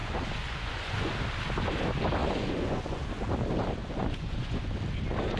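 Wind buffeting the microphone, with small waves lapping at the water's edge underneath.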